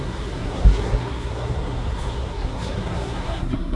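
Steady low rumble of a vehicle engine running, with a single low thump about a second in.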